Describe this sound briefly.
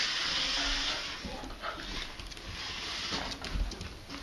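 Toy mini monster truck's small motor and gears whirring in spurts.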